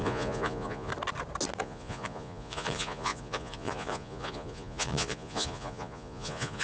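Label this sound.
server disassembly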